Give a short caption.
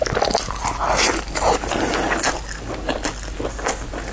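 Close-miked eating of crusty baked pastry.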